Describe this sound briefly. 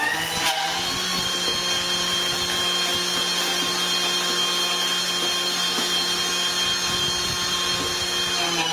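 Thermomix blending ice and Milo at speed 10.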